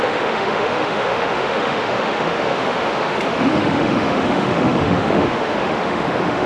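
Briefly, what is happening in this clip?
Pacific Ocean surf breaking steadily as a continuous rushing wash, with some wind on the microphone.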